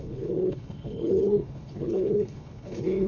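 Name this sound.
pigeon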